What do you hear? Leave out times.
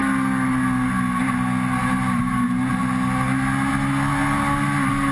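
Suzuki GSX-R sportbike's inline-four engine running at fairly steady high revs at speed.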